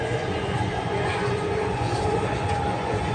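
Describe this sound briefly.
Dubai Metro train running along the line, heard from inside the passenger car: a steady low rumble with a faint whine above it.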